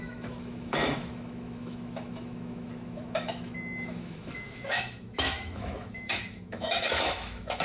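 Ceramic plates and bowls clinking and knocking against each other as they are lifted out of a dishwasher and set into a drawer. A string of separate sharp clatters, the first about half a second in, coming closer together near the end.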